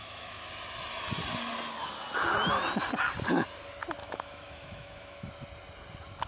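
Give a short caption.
Electric radio-controlled FMS P-40 Warhawk model making a low pass overhead.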